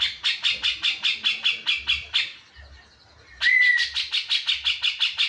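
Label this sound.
bulbul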